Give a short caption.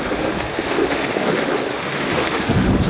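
Wind rushing over the microphone of a camera on a moving Surly fat bike, mixed with the fat tyres rolling over packed snow and occasional knocks from the bike.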